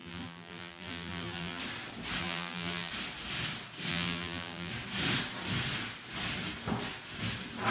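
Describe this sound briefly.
Paint roller on an extension pole rolling paint onto a wall in repeated strokes, a rubbing hiss that swells and fades with each pass.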